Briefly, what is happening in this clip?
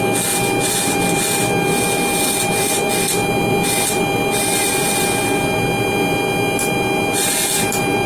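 Servo motor and gear train of a 1970s Kollsman servo altimeter whirring in short bursts as the pointer and counter drum slew to follow a hand-turned synchro.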